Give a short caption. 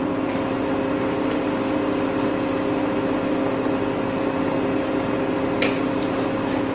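A steady mechanical hum over an even hiss.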